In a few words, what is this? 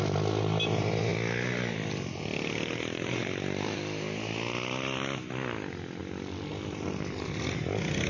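motorcycle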